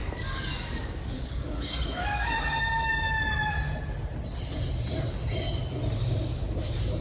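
A rooster crows once, starting about one and a half seconds in and lasting about two seconds: the call rises, holds, then falls slightly. Faint chirping and a steady low background noise of the surroundings lie under it.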